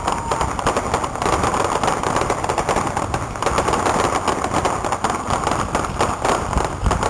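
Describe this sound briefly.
Fireworks display: aerial shells bursting in a rapid, nearly continuous barrage of loud bangs and crackles.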